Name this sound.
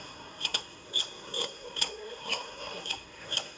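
squirrel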